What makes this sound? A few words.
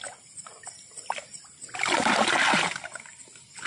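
water splash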